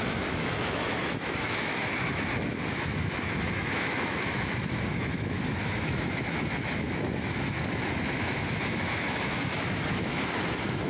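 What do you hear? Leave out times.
Sea surf washing in and breaking against a rock breakwater, with wind buffeting the microphone: a steady, loud wash of noise.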